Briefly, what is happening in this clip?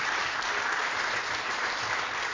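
Audience applauding.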